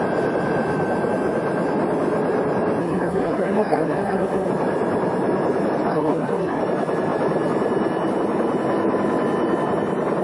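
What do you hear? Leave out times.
Bell UH-1M Huey helicopter's turbine engine and main rotor running at takeoff power, heard from inside the open cabin: a steady, heavy rotor and engine noise with a faint turbine whine drifting slowly in pitch.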